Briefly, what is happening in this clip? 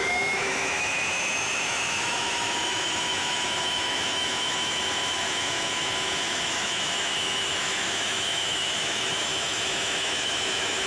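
MultiQuip MP3 14-inch masonry saw's universal electric motor switched on.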